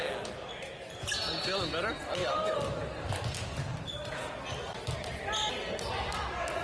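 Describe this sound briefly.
Indoor volleyball play in an echoing gymnasium: the ball is struck and bounces in sharp, separate thuds, with players' shouts and chatter around them.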